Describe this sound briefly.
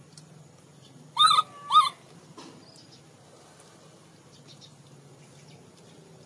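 Baby macaque giving short, high-pitched calls that rise and fall in pitch, repeated in quick clusters of two to four with pauses between.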